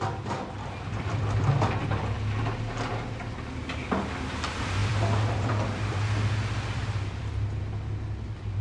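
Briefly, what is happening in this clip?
Heavy diesel construction machinery running steadily.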